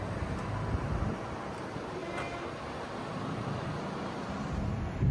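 Heavy lorry engine running steadily with a low rumble. Wind starts buffeting the microphone about four and a half seconds in.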